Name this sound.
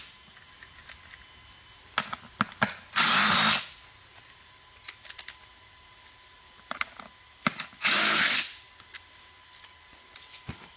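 cordless drill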